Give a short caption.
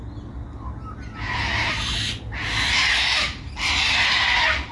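Sulphur-crested cockatoo calling.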